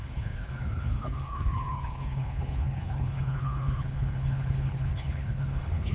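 Emergency vehicle siren in a slow wail: a falling tone, a brief rise about halfway through, then falling again. A steady low hum runs underneath.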